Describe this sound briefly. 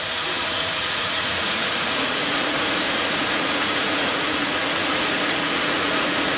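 CNC lathe drilling and boring a workpiece with a multifunction boring tool.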